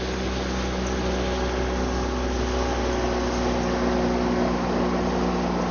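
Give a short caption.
Small motorboat's engine droning as the boat passes across the river.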